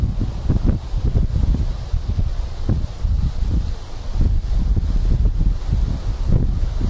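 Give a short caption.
Wind buffeting the camera's microphone.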